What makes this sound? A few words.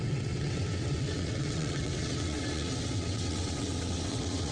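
diesel locomotive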